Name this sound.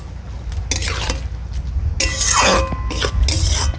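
cooking pan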